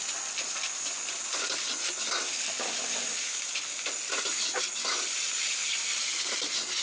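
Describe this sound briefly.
Food sizzling in a wok over a high flame with a steady hiss, while a metal ladle scrapes and clanks against the wok again and again as the cook stir-fries.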